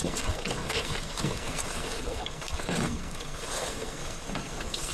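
Irregular clicks, knocks and rattles of a wire-framed, net-covered fishing pot being handled on a boat's gunwale, over a steady low rumble.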